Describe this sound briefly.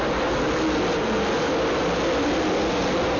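Dirt super late model race cars' engines running together around a dirt oval, a loud steady drone whose pitch wavers slowly as the cars go through the turns.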